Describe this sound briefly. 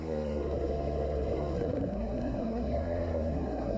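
KTM EXC two-stroke dirt bike engine being ridden hard, its pitch rising and falling over and over as the throttle is opened and closed.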